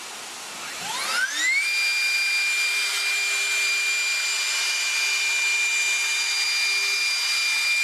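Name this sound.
CNC router spindle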